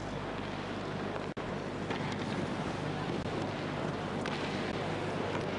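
Steady murmur of an ice hockey arena crowd under heavy VHS tape hiss. The sound drops out for an instant about one and a half seconds in.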